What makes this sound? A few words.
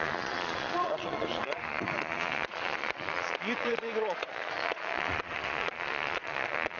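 table tennis ball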